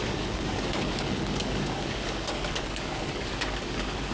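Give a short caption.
Heavy rain pelting a car's roof and windshield, a dense steady hiss dotted with many sharp ticks of individual hits, over the low hum of the moving car.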